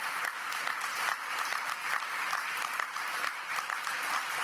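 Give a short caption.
Audience applauding steadily, a dense patter of many hands clapping.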